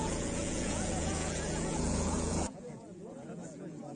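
A helicopter running close by, a loud steady engine and rotor noise with people shouting over it. It cuts off abruptly about two-thirds of the way in, leaving the chatter of a crowd.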